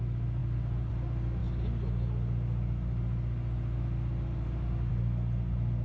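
Fishing boat's engine running steadily: a constant low drone that neither rises nor falls.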